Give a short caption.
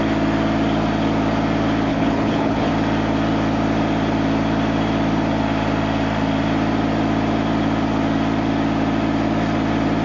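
FAI mini excavator's engine running steadily at idle, an even, unchanging drone.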